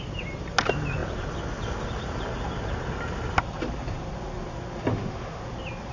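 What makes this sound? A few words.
cat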